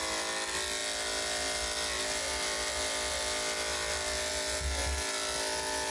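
Corded electric dog clippers fitted with a #40 blade running with a steady vibrating buzz as they trim the hair between a dog's paw pads. A brief low bump sounds about five seconds in.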